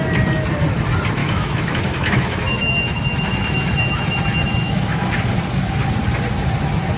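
Steady low rumble of a small kiddie truck ride running around its rail track. A thin high tone is held for about two seconds midway through.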